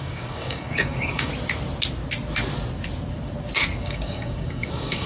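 Balisong (butterfly knife) being flipped in the hand: its handles clack against each other in a string of about ten sharp, irregularly spaced clicks, the loudest about three seconds in.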